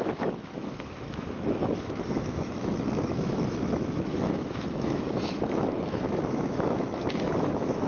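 Wind rushing over the microphone of a camera carried on a moving bicycle: a steady noise that builds about half a second in, with a few faint ticks.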